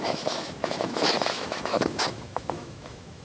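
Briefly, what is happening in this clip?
Soft rustling and scraping with scattered sharp clicks.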